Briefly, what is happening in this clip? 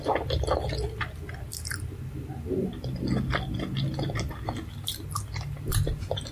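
Close-miked chewing of leafy vegetable soup eaten by hand, with many small mouth clicks and smacks throughout.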